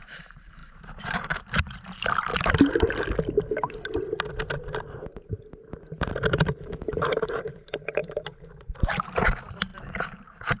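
Water sloshing and gurgling around a camera held at the surface as it dips under and comes back up, in uneven surges with scattered clicks and knocks.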